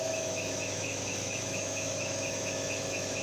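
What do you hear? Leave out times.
Common-rail diesel test bench running a calibration cycle: a steady motor-and-pump hum from the drive turning the high-pressure supply pump, with fast, even ticking from the injectors firing on the rail.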